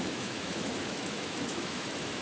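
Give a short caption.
Torrential thunderstorm rain hissing steadily, with rolling thunder rumbling several times over it. The rumbles are low and drawn out, with no sharp crack.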